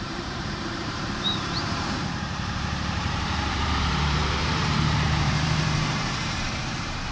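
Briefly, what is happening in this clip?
Volvo VNL semi-truck with a box trailer climbing the grade and passing close by.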